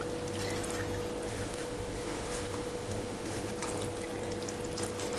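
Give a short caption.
Peeled ripe tomato grated on a flat metal hand grater, giving wet rasping strokes.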